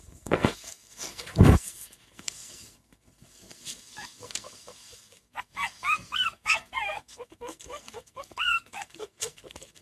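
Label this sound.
puppy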